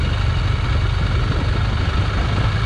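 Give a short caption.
Motorcycle on the move: a steady engine note under a loud, even low rumble of wind on the microphone.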